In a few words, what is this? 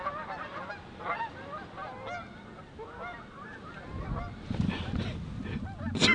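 geese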